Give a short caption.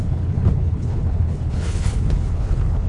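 Steady low rumble of road and engine noise inside a moving car's cabin.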